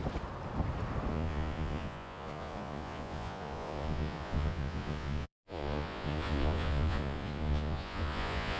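Surf washing over wet sand, with wind buffeting the microphone in a steady low rumble. The sound cuts out completely for a moment just after five seconds in.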